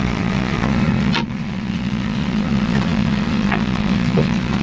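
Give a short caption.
Steady low drone of farm machinery at work: a tractor's diesel engine heard from its cab while it runs beside a John Deere combine harvesting corn.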